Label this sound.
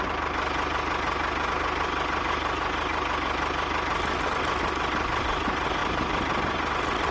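motor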